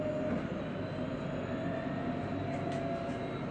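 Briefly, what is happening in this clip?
Electric street tram running on its track, heard from inside the driver's cab.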